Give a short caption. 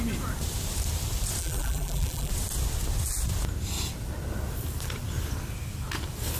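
Outdoor field ambience: a steady low rumble with faint distant voices, and a few sharp cracks or snaps scattered through it.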